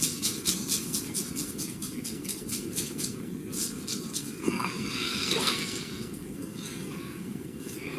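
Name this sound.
safety razor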